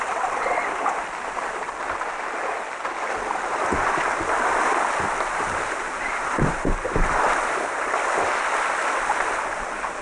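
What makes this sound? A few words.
sea waves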